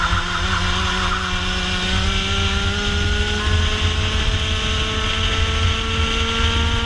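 Racing kart engine heard onboard, revving up steadily along a straight with its pitch slowly climbing, then the revs dropping about six and a half seconds in. Strong wind rumble on the microphone underneath.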